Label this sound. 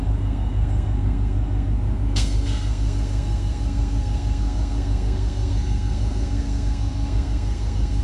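train engine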